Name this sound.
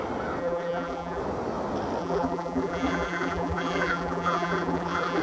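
crow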